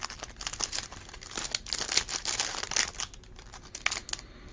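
Clear cellophane wrapper of a Panini trading-card pack crinkling and crackling in quick, irregular bursts as hands work it open.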